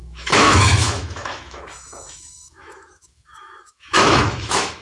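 Two kizami zuki jabs striking a padded wooden makiwara post, each a sharp thud that rings on for about half a second, some three and a half seconds apart.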